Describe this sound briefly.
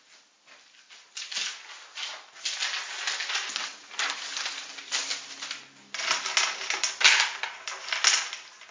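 Toys and crayons being cleared off a table: wax crayons clicking into a plastic crayon case, wooden stacking-toy pieces knocking together, and paper rustling, in an uneven run of small clicks and knocks.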